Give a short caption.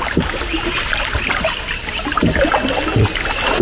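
Light splashes and a few short knocks of a fishing lure being worked across the water surface from a small boat, with faint trickling water.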